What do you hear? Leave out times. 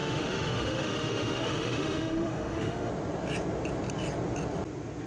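End mill on a milling machine cutting an aluminium block.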